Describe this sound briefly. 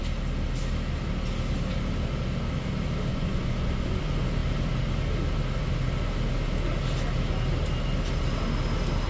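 Heard inside the cabin: the Cummins ISL diesel of a 2008 New Flyer D40LFR bus idling steadily while the bus stands.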